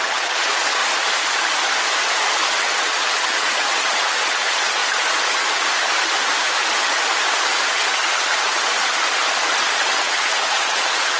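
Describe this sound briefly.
Steady rushing of a small stream cascading over rocks, with a few faint knocks.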